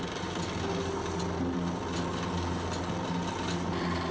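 Small electric bench belt sander running steadily while a rattan bow stave is pressed against the moving abrasive belt: a motor hum under a rough, hissing sanding noise.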